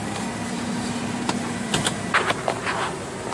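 Idling 2004 BMW 530i heard from inside the cabin as a steady hum with ventilation noise. About halfway through the hum drops away, and a couple of sharp clicks and some rustling come from the phone being handled and turned.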